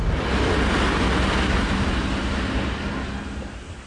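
A rushing noise like wind or surf that swells over the first second and then slowly fades out, over a faint steady low hum.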